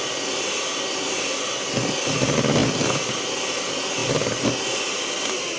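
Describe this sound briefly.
Electric hand mixer whining up to speed and running steadily as its beaters whisk egg-yolk batter in a plastic bowl while oil and milk are beaten in, with irregular knocks as the beaters hit the bowl.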